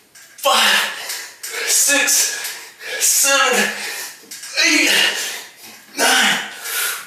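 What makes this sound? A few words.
grunting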